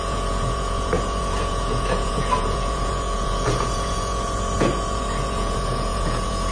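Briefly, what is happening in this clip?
A&D CN-233 compressor nebulizer running with a steady electric hum as it pushes air through the nebulizer cup and mask.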